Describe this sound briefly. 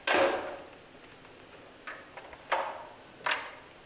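A series of sharp knocks or percussive hits at irregular gaps, each dying away with a short ring.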